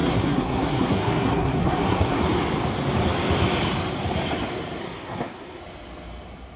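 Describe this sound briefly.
TransPennine Express Class 397 electric multiple unit passing close by on the near line.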